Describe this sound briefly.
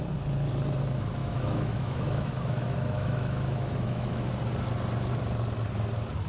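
Honda ATV's single-cylinder engine running steadily under load as the quad wades through swamp water, with a strong low hum.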